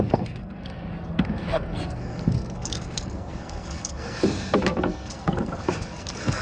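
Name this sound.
trolling motor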